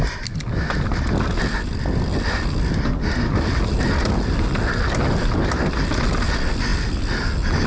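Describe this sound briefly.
Enduro mountain bike descending a rough dirt trail at speed: wind buffeting the microphone over a steady rattle of chain, suspension and tyres on dirt, with occasional sharp knocks from hitting roots or rocks.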